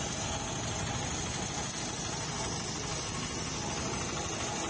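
Small drum road roller's engine running steadily as it compacts freshly laid asphalt, with a constant low rumble.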